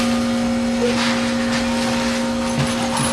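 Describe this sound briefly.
A steady hum at one low pitch, with a fainter higher tone above it and scattered faint clicks and ticks.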